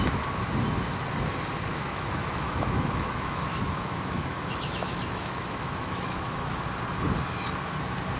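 Steady outdoor ambience of wind rumbling on the camera's microphone, with a few faint high chirps about five seconds in.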